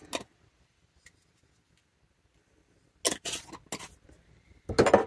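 Salt shaken from a shaker over flour, heard as a few short, dry strokes in small clusters: at the start, about three seconds in, and a stronger one near the end.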